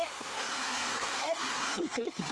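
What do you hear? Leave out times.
Shallow mountain creek running over rocks, with a child's feet splashing through the water.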